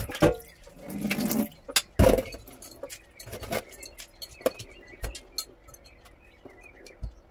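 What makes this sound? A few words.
kitchen tap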